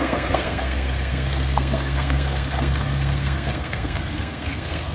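Shallow river running over stones, a steady trickling rush, with a dog's legs now and then splashing softly through the water.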